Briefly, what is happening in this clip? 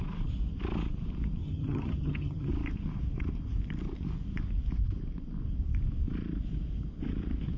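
Cat purring while being stroked: a steady, pulsing low rumble close up, with faint rustling of the hand on its fur.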